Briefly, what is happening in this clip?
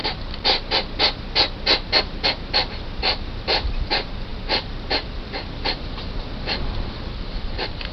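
Hedgehogs chewing food from a dish.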